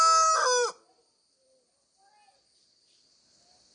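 Rooster crowing: the long held final note of its crow, which drops in pitch and cuts off about a second in.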